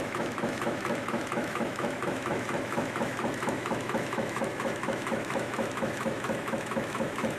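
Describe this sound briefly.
SREE-60 sawdust briquetting press, a belt-driven flywheel machine, running steadily while pressing sawdust into briquettes, with a rapid, even pulsing rhythm.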